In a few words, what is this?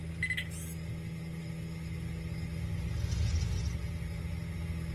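drone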